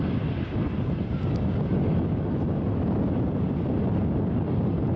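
Strong wind buffeting the microphone in a steady low rumble, over the jet engines of an Airbus A319 rolling onto the runway for takeoff.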